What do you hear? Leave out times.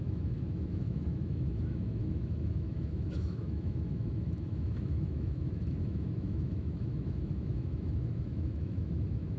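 Jet airliner engines and airframe heard from inside the cabin as a steady low rumble while the plane moves on the ground.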